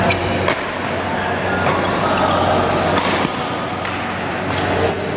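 Badminton doubles rally: sharp cracks of racket strings striking the shuttlecock about once a second, with short high squeaks of shoes on the court floor and a steady low hum underneath.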